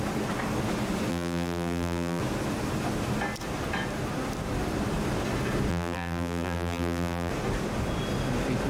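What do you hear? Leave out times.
Steady hum of welding machines.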